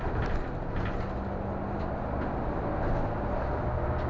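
City bus running, engine and road noise heard from inside the passenger cabin as a steady drone. A faint steady whine comes in near the end.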